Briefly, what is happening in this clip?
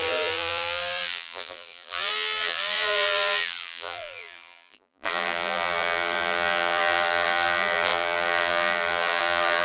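Spindle sander running steadily, a wooden board pressed against its sanding drum: a constant motor hum under an even hiss of sanding.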